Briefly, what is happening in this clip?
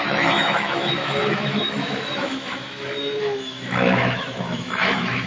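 T-Rex 700 radio-controlled helicopter in flight.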